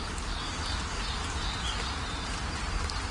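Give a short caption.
A rain-and-birdsong ambience recording: steady rain falling.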